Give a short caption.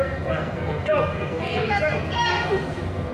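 Softball infield practice: distant shouts and chatter from players, with scattered sharp pops and cracks of bat on ball and ball into glove, over a steady low hum.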